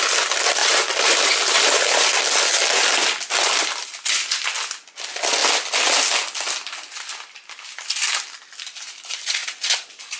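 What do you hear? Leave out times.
Clear plastic packaging crinkling as it is handled: a plastic bag stuffed with small sealed packets of diamond-painting drills being lifted and turned over.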